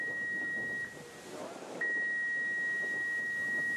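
Referee's whistle blown in two long, steady, high blasts. The first ends about a second in, and the second follows after a short gap and lasts about two seconds: the long blasts that end the half.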